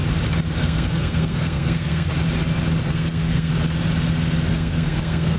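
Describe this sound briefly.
Light propeller airplane's engine and propeller running steadily at power, heard from inside the cockpit during the takeoff run and climb-out.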